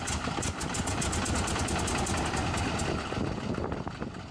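CAC Wirraway's nine-cylinder Pratt & Whitney R-1340 Wasp radial engine turning over and firing unevenly on a start attempt, with irregular popping over a low rumble. It picks up about a second in and fades after about three seconds without catching.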